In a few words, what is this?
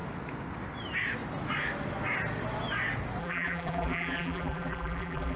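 bird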